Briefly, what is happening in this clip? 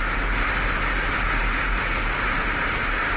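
Steady wind rush over a helmet-mounted camera's microphone while riding a Honda CBF500 motorcycle at a constant cruise, with the engine and tyre noise running underneath at an even level.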